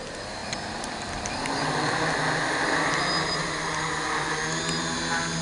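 Quadcopter's MS2216 900kv brushless motors with 10x4 wooden props spinning up about one and a half seconds in, then running with a steady hum.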